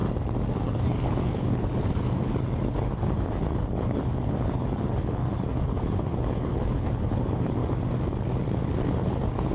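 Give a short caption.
Harley-Davidson Dyna Fat Bob's air-cooled Twin Cam V-twin running at a steady cruising speed, with wind rushing over the camera. The engine note holds one low, even pitch with no shifts or revs.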